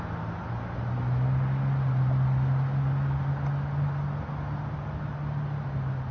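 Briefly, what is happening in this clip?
Jet noise from a Boeing 777-300ER's twin GE90 turbofans at takeoff power, a steady roar.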